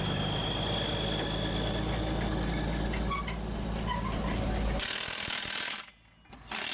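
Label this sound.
impact wrench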